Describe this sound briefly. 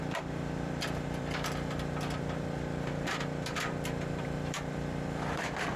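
Camp breakfast being made: metal pans, utensils and dishes clinking and knocking.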